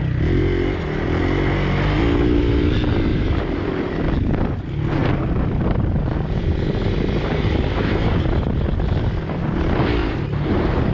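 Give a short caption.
Motorcycle engine ridden hard over a dirt race course, its pitch rising and falling again and again as the throttle opens and closes, with frequent sharp knocks and rattles over the rough ground.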